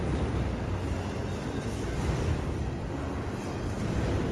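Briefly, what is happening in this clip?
Norfolk Southern freight train rolling past, a steady loud rumble of car wheels on the rail.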